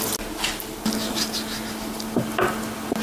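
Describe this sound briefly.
Kitchen tap running into a stainless steel sink as rice is rinsed in a pot, with the cloudy rinse water poured off into the sink.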